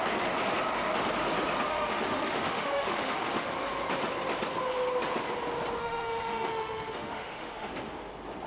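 A train running through the station, its wheels clicking rapidly over rail joints, with a whine that falls slowly in pitch as it slows. The sound fades over the last couple of seconds.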